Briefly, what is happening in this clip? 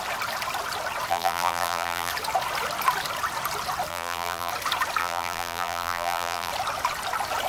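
A small stream trickling and babbling steadily, with a constant splashing rush that doesn't let up.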